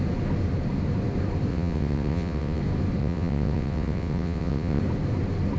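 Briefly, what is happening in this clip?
Combine harvester running steadily under load while cutting soybeans, heard from inside the cab: a constant low drone of engine and threshing machinery. Early on its unloading auger is running, emptying beans into a grain cart alongside.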